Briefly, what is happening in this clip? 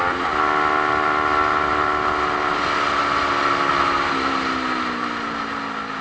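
Motorcycle engine pulling through the gears: its pitch climbs and drops sharply at each of four upshifts. Later the pitch falls away as the bike slows.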